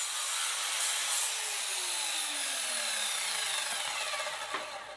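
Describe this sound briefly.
Electric miter saw (RYU) making two crosscuts through a reclaimed jati belanda (pine) board: each time the motor spins up with a rising whine, the blade cuts loudly through the wood, and the pitch falls away as it spins down. A few knocks come between the two cuts.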